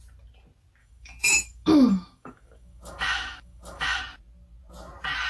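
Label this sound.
sigh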